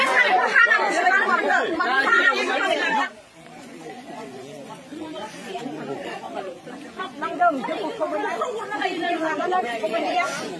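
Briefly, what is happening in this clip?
Several people talking at once, voices overlapping.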